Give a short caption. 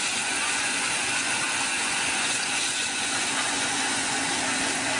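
Drip-irrigation pipe extrusion line running: a steady, even hiss of machinery with a faint low hum underneath.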